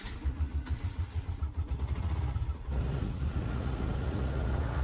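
Motorcycle engine idling with an even low pulse, then about three seconds in a steadier, louder engine drone as the bike rides along.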